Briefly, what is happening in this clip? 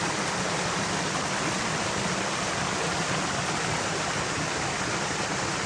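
A stream running steadily: an even, unbroken rush of flowing water.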